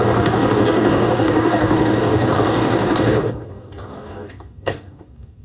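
Sewing machine stitching a seam at a steady high speed, stopping suddenly about three and a half seconds in; a single sharp click follows about a second later.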